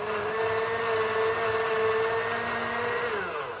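Countertop blender running loud and steady as it blends a smoothie, its motor winding down with a falling pitch near the end.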